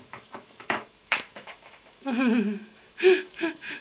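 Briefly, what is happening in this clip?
Galah playing with small rocks on a tabletop: a run of sharp, irregular clicks and knocks.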